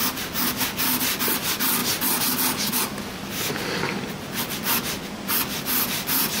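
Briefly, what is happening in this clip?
Pencil sketching on paper: faint, quick scratchy strokes in short runs.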